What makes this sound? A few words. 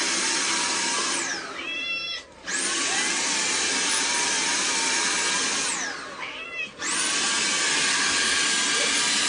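vacuum cleaner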